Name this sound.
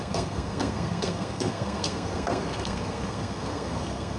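clicks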